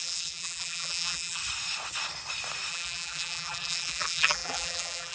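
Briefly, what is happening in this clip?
Hand-pumped pressure sprayer jetting water onto plastic RC car wheel rims: a steady hiss with spatter from the spray hitting the rims and paving, blasting loosened dirt off.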